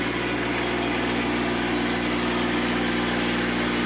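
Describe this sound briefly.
Kubota B2601 compact tractor's three-cylinder diesel engine running steadily.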